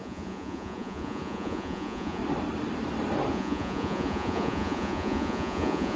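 A train in motion heard from inside the passenger car: a steady low rumble that grows gradually louder.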